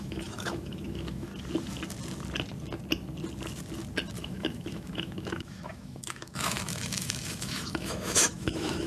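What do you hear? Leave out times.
Close-miked biting and chewing of a sugar-coated, cream-filled fried donut: soft dough and cream worked in the mouth with many small wet clicks.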